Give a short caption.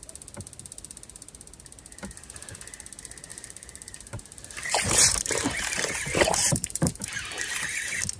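Spinning reel at work on a fishing rod: a few faint clicks.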